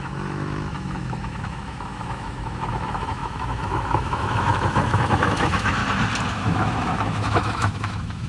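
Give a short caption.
Motorcycle and car engines running as traffic crosses a rough, loose-gravel road.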